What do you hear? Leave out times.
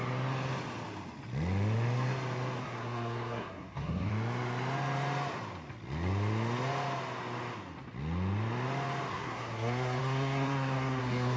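JCB 3DX backhoe loader's diesel engine revving over and over while working.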